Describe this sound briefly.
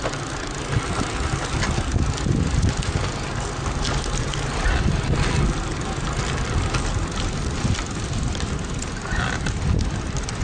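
KhVZ Start Shosse road bicycle rolling over asphalt: a steady rolling noise from the tyres and drivetrain.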